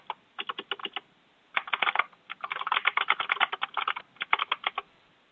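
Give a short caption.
Typing on a computer keyboard.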